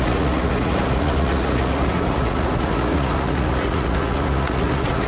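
Steady road noise of a moving car heard from inside the cabin: engine and tyres at driving speed.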